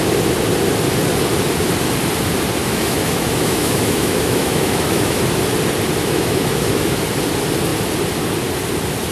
Laval, QC, Canada - On a cold windy afternoon ...
Parc Olivier-Charbonneau.
Spring is slow to appear this year... Sunday afternoon, it's cold and windy ...
Zoom H2N, 4 channels mode. The mic is in the bush !